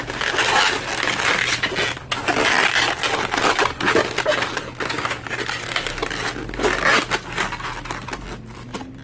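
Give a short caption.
Inflated black 260Q latex modelling balloons being twisted and pressed together by hand, rubbing and squeaking against each other in irregular bursts with the odd sharp click.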